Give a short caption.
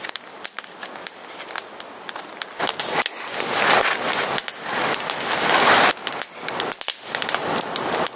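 Small wood fire of kindling sticks crackling, with many sharp pops all through, mixed with several stretches of rustling as sticks and gear are handled.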